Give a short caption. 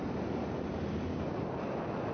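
Engine of a motorised two-wheeler running as it is ridden along the road.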